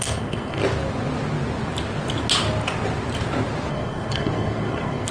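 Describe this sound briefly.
Biting into and chewing a crisp fried potato chip.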